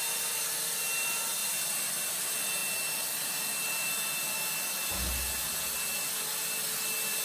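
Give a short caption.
Homemade robot vacuum cleaner running, its three-phase brushless suction fan motor giving a steady rushing whine with a few faint steady tones.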